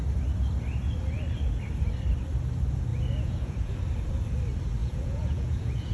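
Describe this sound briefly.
Outdoor background.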